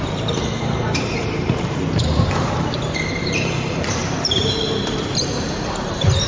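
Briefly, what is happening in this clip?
Badminton rally: rackets hitting the shuttlecock with sharp, irregular smacks, and sneakers squeaking on the court floor.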